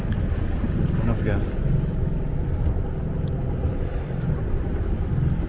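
The sailing yacht's inboard engine running steadily as the boat motors in, a low even drone.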